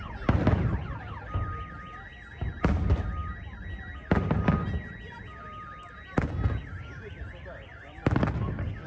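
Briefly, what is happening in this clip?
Aerial fireworks shells bursting in a display.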